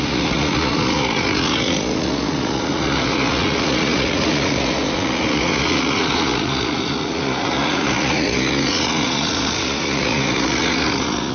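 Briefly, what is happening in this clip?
Several racing go-kart engines running together in a pack.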